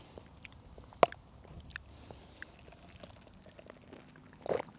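Close-up chewing of crispy french fries: soft mouth clicks and smacks, with one sharper click about a second in.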